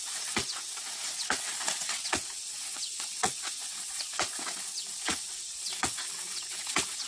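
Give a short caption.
Machete chopping at the woody stalk of a palm fruit bunch.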